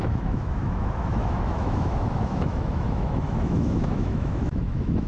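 Wind buffeting the microphone of an onboard camera on a bicycle ridden at speed, a steady low rumbling rush.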